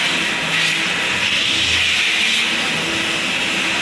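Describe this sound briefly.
Steady hissing machine-shop noise from CNC lathes running on the shop floor.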